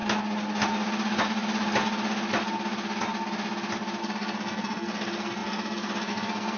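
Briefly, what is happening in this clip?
Power hammer running with a steady hum and rapid, continuous blows on a glowing steel hammer head.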